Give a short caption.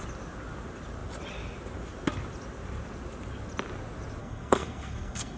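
Tennis rally on a hard court.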